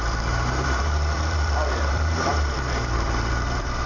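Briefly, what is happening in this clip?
Diesel engine of an East Lancs Lolyne double-decker bus, heard from inside the passenger saloon.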